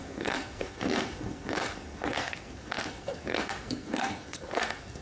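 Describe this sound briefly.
Crunchy chewing of dry raw instant noodles.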